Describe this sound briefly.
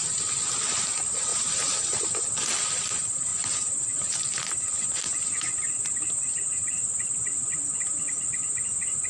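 Steady high-pitched drone of an insect chorus, with pulsing trills lower down.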